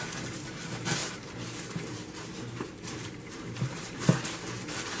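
Packaging wrapping being handled and pulled open: rustling and crinkling with scattered light clicks and taps, the loudest a sharp snap about four seconds in.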